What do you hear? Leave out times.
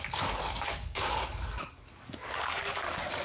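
Concrete being mixed and worked by hand: irregular scraping and knocking of a hand tool in wet sand, stone and cement.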